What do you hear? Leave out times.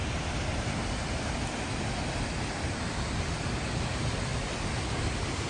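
Mountain stream rushing over gravel and spilling through a concrete weir.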